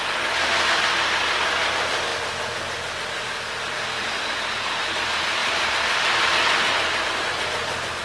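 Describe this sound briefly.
Diesel generator engine of the JR East HB-E300 series 'Kairi' hybrid train running as the train pulls out along the platform, its sound swelling and easing several times.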